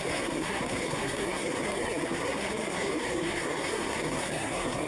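Steady rushing hiss of moving water, even throughout with no distinct splashes or knocks.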